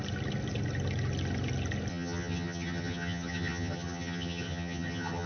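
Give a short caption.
Aquarium water bubbling and trickling steadily: a stream of air bubbles rising and the filter's water running, with many small pops and drips.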